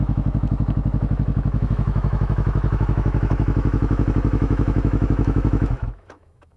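Motorcycle engine idling with an even pulse, then switched off about five and a half seconds in so that it stops abruptly. Near the end, a light click and then a sharp slap of a hand on the bike's fuel tank.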